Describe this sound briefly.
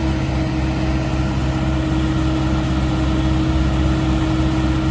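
Merlo P40.17 telehandler's diesel engine running steadily with a steady whine as the boom is worked out and back in.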